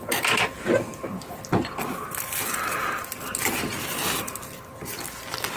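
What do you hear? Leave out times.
Clear plastic shrink-wrap being torn and peeled off a cardboard game box by hand: irregular crinkling and crackling, with a louder rip now and then.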